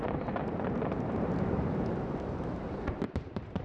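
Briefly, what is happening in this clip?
Aerial fireworks display: shells bursting in rapid succession, sharp bangs over long swells of overlapping explosions and crackle.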